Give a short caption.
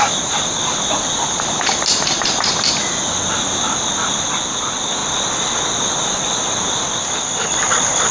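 Steady high-pitched insect chorus of crickets.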